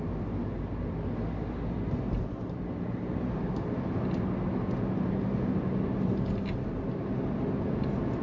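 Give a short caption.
Car cabin road noise while driving: a steady low rumble of tyres and engine, with a faint steady hum.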